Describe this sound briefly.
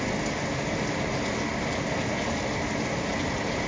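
Chicken pieces sizzling steadily as they sear skin-side down in a hot stainless steel skillet, over the steady hum of the range-hood vent fan.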